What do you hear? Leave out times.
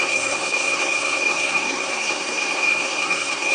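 Ryobi cordless hammer drill in drill mode at low speed, boring a spade bit into a pine timber.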